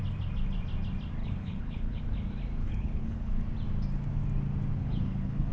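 Lawn mower engine running steadily. A bird sings over it: a rapid trill of short high notes, about five a second, ending about two and a half seconds in, then a few single chirps.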